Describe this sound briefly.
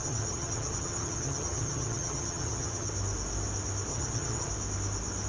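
Steady high-pitched background whine with a low hum underneath, unchanging throughout; no other sound.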